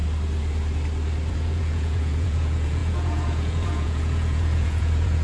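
A steady, low engine hum, like a motor vehicle idling nearby.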